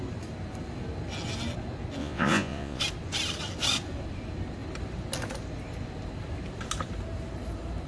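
Short metal clinks and rattles of bolts and tools while the drive-belt cover of a scooter is being unbolted. The loudest is a sharp clank about two and a half seconds in, with a few smaller clicks later, over a steady low street rumble.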